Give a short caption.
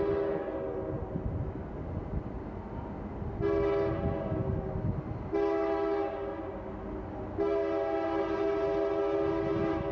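Diesel freight locomotive's air horn sounding six blasts for a grade crossing, each a chord of several notes, the fourth one longest.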